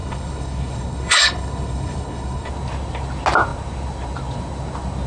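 Two brief, loud animal calls about two seconds apart, over a steady low hum.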